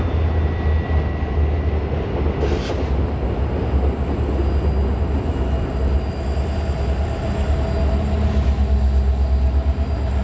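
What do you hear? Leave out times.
Norfolk Southern freight train rolling past: a loud, steady low rumble of the cars on the rails.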